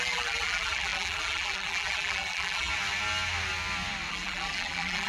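Young child imitating a motorcycle engine with his voice: one long unbroken buzzing hum whose pitch rises and falls again and again like an engine revving.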